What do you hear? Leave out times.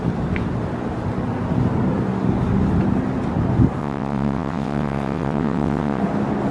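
Steady outdoor hum of distant vehicle traffic.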